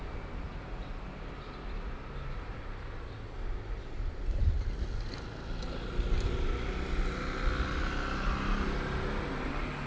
Xingnong Rd., Jiaoxi Township - Beside the railway crossing
Beside the railway crossing, A train traveling through, Very hot weather, Traffic Sound
Jiaoxi Township, Yilan County, Taiwan